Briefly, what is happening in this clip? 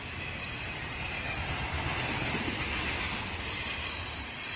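Double-stack container freight train rolling past.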